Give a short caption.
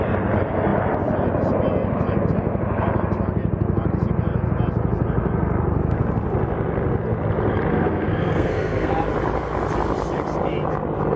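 Helicopter rotor beating with a rapid, even chop.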